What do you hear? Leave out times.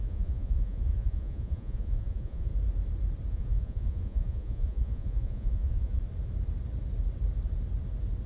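Jeep Wrangler driving on a dirt road, a steady low rumble with no sharp knocks or bangs.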